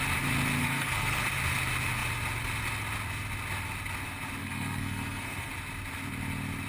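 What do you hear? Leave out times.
Cruiser motorcycle engine running on the move, its pitch shifting up and down with the throttle, under a steady rush of wind.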